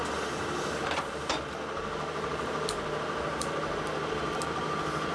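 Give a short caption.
Diesel engine of a Doosan DX140W wheeled excavator running steadily, with a few sharp knocks scattered through it.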